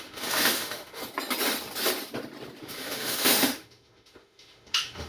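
A serving utensil scraping and clinking against dishes as food is dished out onto plates, in repeated strokes for nearly four seconds, then a short knock near the end.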